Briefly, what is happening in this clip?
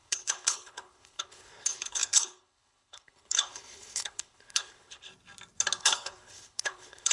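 Short, irregular metallic clicks and clinks of a 13 mm wrench worked stroke after stroke on a bolt, drawing a Ford 3000 tractor's power steering reservoir housing up evenly against the pump.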